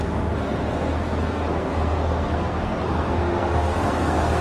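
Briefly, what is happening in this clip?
Diesel locomotive hauling a passenger train approaching, its engine a steady low drone that grows slowly louder.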